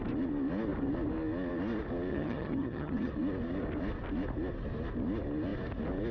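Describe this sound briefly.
Dirt bike engine revving up and down as it is ridden, its pitch rising and falling in quick, repeated surges over a steady low rush.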